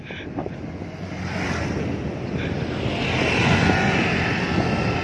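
Motor scooter engine running close by, growing louder from about one and a half seconds in.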